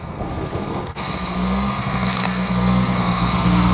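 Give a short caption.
A 1987 Ski-Doo Citation 250 snowmobile's two-stroke engine running as it is ridden.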